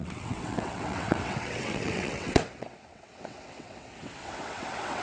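Distant fireworks going off in scattered sharp bangs over a steady rush of wind and surf; the loudest crack comes about two seconds in.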